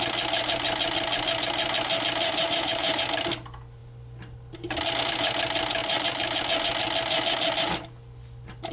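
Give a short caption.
FS-76MD furrier's sewing machine (fur overedge machine) stitching a seam with a fast, even rhythm.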